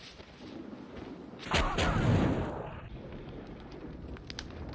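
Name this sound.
fire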